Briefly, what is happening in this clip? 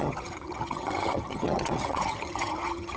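A hooked channel catfish thrashing and splashing at the surface as it is netted beside the boat.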